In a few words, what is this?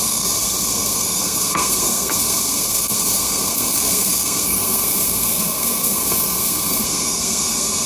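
frying pan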